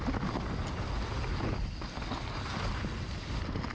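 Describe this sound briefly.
YT Capra mountain bike descending a dirt downhill trail at speed: wind noise on the camera microphone over the rumble of knobby tyres, with frequent knocks and rattles from the bike over rough ground.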